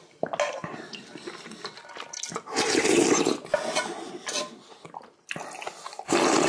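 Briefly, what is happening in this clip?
Someone slurping hot seaweed soup (miyeok-guk) with rice off a spoon.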